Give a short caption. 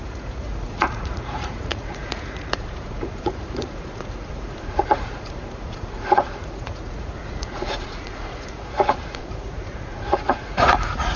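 Knife cutting raw potatoes on a wooden board: irregular sharp knocks as the blade hits the wood, over a steady low background rumble.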